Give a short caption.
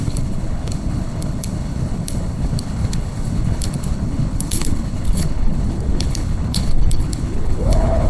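Wood fire crackling with sharp, irregular pops over the low rumble of storm wind.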